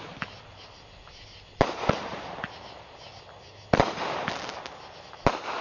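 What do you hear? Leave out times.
A Legend Fireworks UFO Missions 500-gram cake firing shot after shot.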